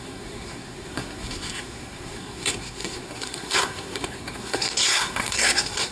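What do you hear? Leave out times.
A small sticker packet being torn open by hand, in a series of short ripping and crinkling sounds.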